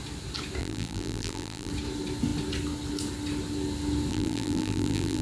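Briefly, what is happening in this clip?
A man eating with his hand.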